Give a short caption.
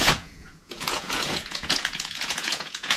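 Clear plastic parts bags crinkling and rustling as they are handled.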